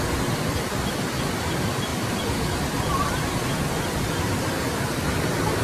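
Steady, even rushing noise inside an elevator car, from its ceiling ventilation fan.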